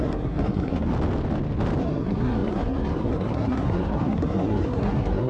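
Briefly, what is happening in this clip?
Steady highway road and wind noise from a vehicle moving at speed, with wind buffeting the microphone.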